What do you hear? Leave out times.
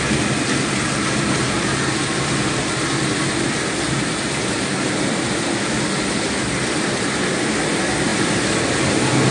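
Märklin H0 model trains running on metal track.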